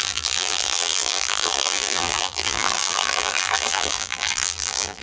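Foil wrapper of a 2021-22 Donruss Basketball card pack being torn open and crinkled by hand, a dense crackling rustle that stops shortly before the end as the cards come out.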